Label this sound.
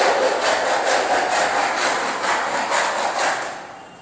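floor scraping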